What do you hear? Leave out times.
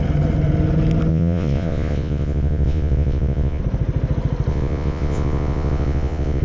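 Motorcycle engine running at low revs as the bike slows and rolls in to stop.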